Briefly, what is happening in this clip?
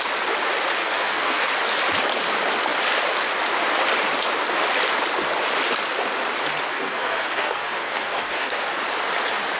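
Shallow mountain river at low water, rushing steadily over a stony bed.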